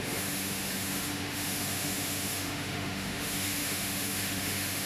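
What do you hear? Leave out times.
Steady machine hum: several constant tones over an even hiss.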